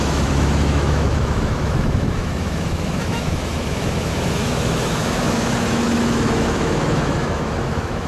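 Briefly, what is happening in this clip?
Off-road 4x4 engines working under load while driving through deep forest-puddle water. Water splashes and surges in several long swells, over the rising and falling engine note.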